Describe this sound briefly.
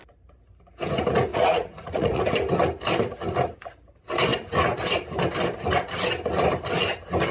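Metal rabbet plane cutting along a board's edge in quick, repeated strokes, shaving wood off to form a rebate.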